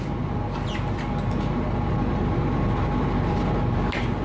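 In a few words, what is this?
pliers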